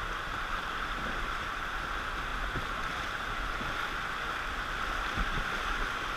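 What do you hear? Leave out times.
Steady rush of whitewater flowing around an inflatable raft, with a few brief low thumps.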